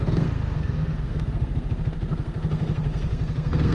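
Yamaha YZF-R125's single-cylinder 125 cc four-stroke engine running at low revs with an even pulsing beat while the bike rolls slowly through traffic. Near the end the engine note gets louder and steadier as the throttle opens.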